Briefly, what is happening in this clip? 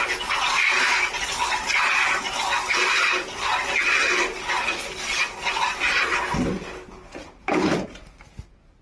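Cow being milked by hand: rhythmic streams of milk squirting into a plastic bucket.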